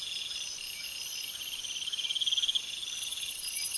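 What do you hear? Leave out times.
Chorus of night insects calling together.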